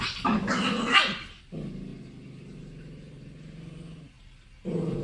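Small fluffy puppy barking several times in quick succession, followed by two long, steady low growls, the second louder, during a standoff with a cat.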